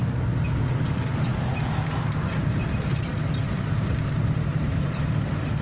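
Engine and road noise of a vehicle driving at speed, heard from inside the cab: a steady low hum under an even rushing.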